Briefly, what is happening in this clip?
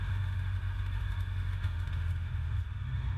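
Harley-Davidson Sportster V-twin engine running as the motorcycle rides at low speed on a street, with a heavy low rumble.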